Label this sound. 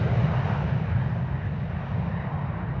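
jet airliner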